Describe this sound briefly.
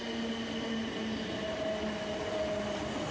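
South Western Railway electric multiple unit running in along the platform: steady wheel-on-rail noise with a motor whine that falls in pitch as the train slows.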